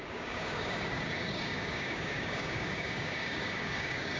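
Tokaido Shinkansen bullet train passing at speed: a loud, steady rushing noise.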